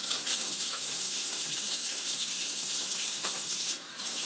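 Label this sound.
faucet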